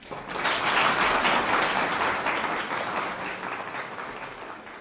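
Congregation applauding, swelling quickly within the first second and then slowly fading.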